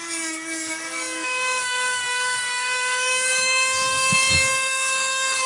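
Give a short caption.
Dremel rotary tool with a small sanding drum running with a steady whine while it grinds and shapes a model pistol grip.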